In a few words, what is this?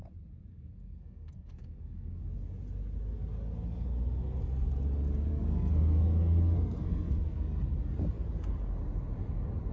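car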